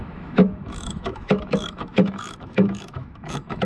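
Socket ratchet clicking in short, uneven strokes, about two or three a second, as it backs out a loosened bolt.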